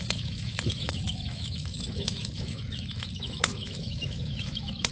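Small fire of dry leaves and straw crackling, with a few sharp pops scattered through it, under a low steady rumble.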